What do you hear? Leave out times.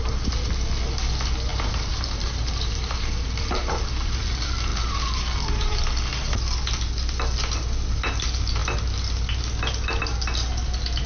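Paneer cubes shallow-frying in olive oil in a frying pan: a steady sizzle, broken by a few sharp knocks.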